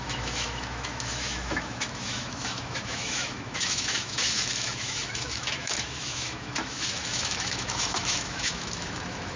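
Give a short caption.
Flat-top griddle at a toast stall giving a steady hiss over a low hum.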